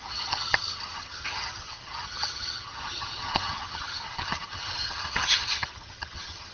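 Scattered light clicks and knocks with rustling, as from handling the camera and clothing brushing it, over a steady low hum.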